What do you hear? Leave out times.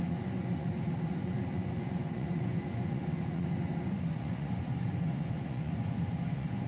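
Combine harvester running steadily under load.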